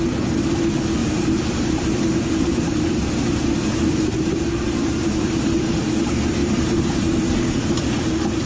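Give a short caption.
RIDGID K9-306 FlexShaft drain machine running, its motor spinning the cable and chain knocker inside a grease-clogged 3-inch drain line, a loud steady hum with rumble.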